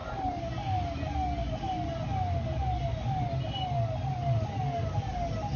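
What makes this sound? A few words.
siren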